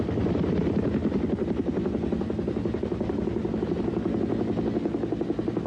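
Helicopter in flight, its rotor beating in a fast, steady rhythm over a low, continuous engine drone.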